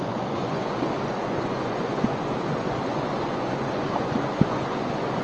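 Shallow mountain river rushing steadily over stones and rapids, with two brief faint clicks, a little before halfway and near the end.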